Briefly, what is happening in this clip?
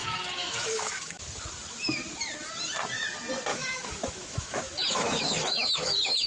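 Steel utensils clinking and scraping against each other as they are scrubbed by hand, with water poured and splashing as they are rinsed.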